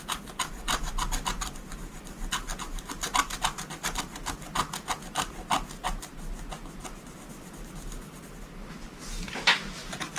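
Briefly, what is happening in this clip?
Wooden scratch-art stylus scraping the black coating off a scratch-art sheet in faint, rapid short strokes that come in runs, with a few sharper single scrapes.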